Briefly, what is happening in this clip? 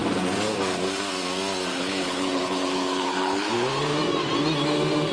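Formula Student race car's engine driving and changing speed.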